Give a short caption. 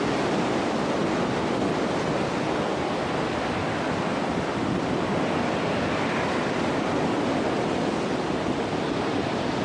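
Sea surf washing onto a beach, mixed with wind blowing across the microphone; a steady rush with a few soft swells that rise and fade.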